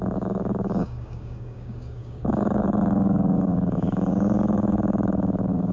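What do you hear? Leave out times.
Small pet dog growling, a low rough grumble in two long stretches.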